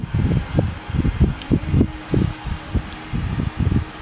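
Wind buffeting the microphone: irregular gusts of low rumble, with a faint steady hum underneath.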